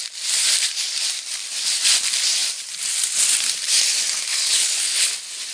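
Irregular rustling and crackling of dry leaves and brush, coming in uneven surges with no steady tone.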